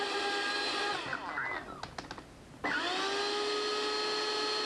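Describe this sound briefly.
Countertop blender motor running steadily while blending chickpeas.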